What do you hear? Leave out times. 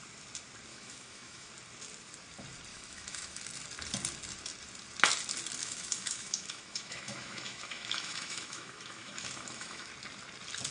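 Kavum batter sizzling as it deep-fries in hot oil in a small pan.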